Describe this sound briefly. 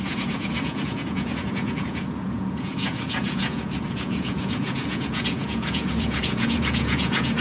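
Paintbrush rubbing and scratching on watercolour paper.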